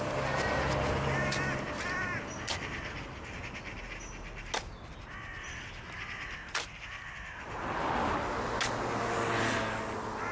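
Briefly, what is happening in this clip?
Ravens calling again and again in hoarse, repeated caws.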